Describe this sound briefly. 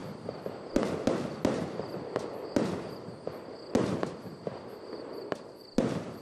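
Pyro Crazy consumer firework cake firing.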